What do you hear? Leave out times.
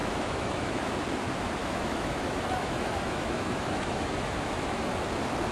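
Rushing mountain stream pouring over boulder rapids: a steady, loud wash of white water.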